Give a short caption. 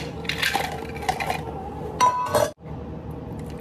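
Ice cubes clattering into a clear plastic cup.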